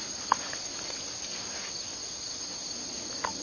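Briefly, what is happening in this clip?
A steady, high-pitched chorus of insects chirring in summer grass.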